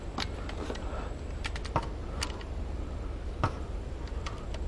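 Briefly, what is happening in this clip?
Steel-cased 9mm cartridges being pressed one by one into a Hi-Point 995 carbine's 20-round magazine: a run of sharp, irregular metallic clicks.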